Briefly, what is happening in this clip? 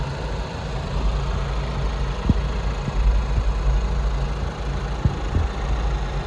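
Chevrolet Malibu's 1.5-litre turbocharged Ecotec four-cylinder idling steadily, heard close from above the open engine bay; it purrs like a kitten, a smooth, healthy idle.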